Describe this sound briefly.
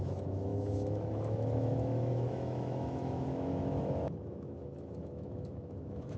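Maruti Suzuki Alto 800's small three-cylinder petrol engine pulling hard up a steep climb on loose gravel, its revs rising slowly.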